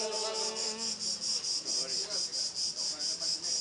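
Crickets chirping in a steady, fast, even pulse, about five chirps a second. Male voices chanting a sustained Byzantine hymn note stop about a second in, and brief indistinct voices follow.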